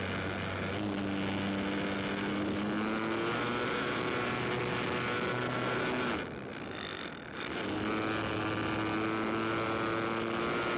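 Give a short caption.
An engine running at steady speed.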